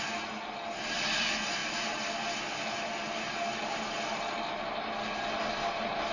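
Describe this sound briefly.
Metal lathe running with a turning tool cutting along the outside of a cast iron cylinder, a steady cutting hiss over the hum of the motor and gearing.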